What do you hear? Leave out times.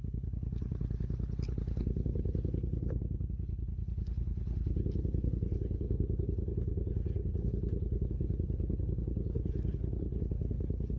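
Polaris RZR side-by-side's engine running steadily, with scattered sharp clicks and knocks over it.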